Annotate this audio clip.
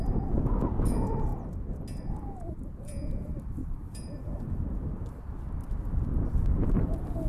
Soundscapes > Nature
Tetherball chain being blown by the wind
field, recording, TascamDr05X, wind